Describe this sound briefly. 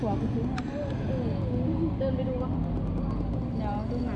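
People talking in Thai, over a steady low background rumble.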